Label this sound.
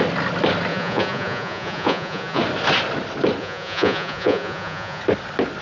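footsteps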